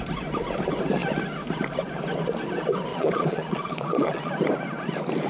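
A small hooked fish being reeled in on a spinning reel: irregular clicks and knocks from the reel and rod, with light splashing at the water's surface.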